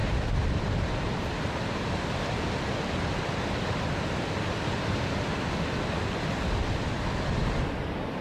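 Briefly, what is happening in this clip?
Fast mountain creek rushing over rocks: a steady wash of white water.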